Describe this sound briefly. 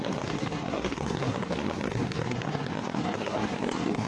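Dense fireworks barrage: many shells bursting at once in a continuous, steady crackle of pops and bangs with no let-up.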